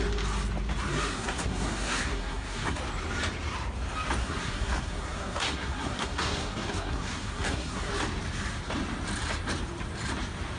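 Freight train cars, centerbeam flatcars and boxcars, rolling past on steel rails: a steady rumble of wheels on the track with scattered sharp clanks and knocks. Two brief high squeals come about two-thirds of the way through.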